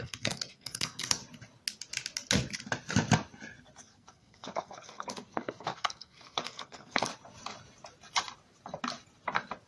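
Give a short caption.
A sheet of A4 paper being handled and pressed together into a box by hand: irregular rustling and crinkling with light clicks and taps.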